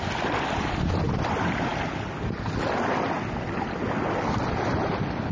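Wind gusting across the microphone, rising and easing every second or two, over small waves washing onto a sandy beach.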